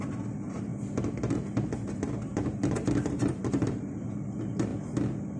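Irregular small clicks and taps of hands working in a plastic bowl close to the microphone, over a faint steady hum.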